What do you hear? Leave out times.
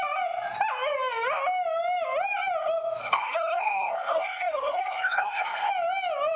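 French bulldog howling: a long run of wavering notes that slide up and down, broken only by short pauses for breath.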